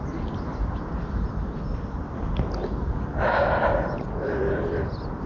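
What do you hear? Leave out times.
A swimmer breathing while swimming.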